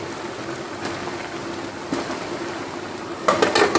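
Aluminium lid, wrapped in a cloth, set down onto a large aluminium cooking pot: a quick cluster of clattering knocks about three and a half seconds in, the loudest one near the end. Before it, only a faint steady hum.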